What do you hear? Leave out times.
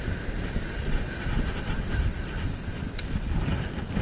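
Wind buffeting the microphone over breaking surf, with a few sharp knocks.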